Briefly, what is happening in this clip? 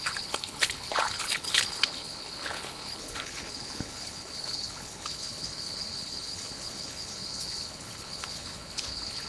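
Raw chicken being rinsed by hand in a small muddy pool.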